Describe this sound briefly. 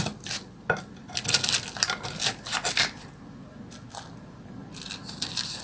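A plastic slotted spatula cutting through a baked casserole's crisp breadcrumb crust and scraping on the glass baking dish.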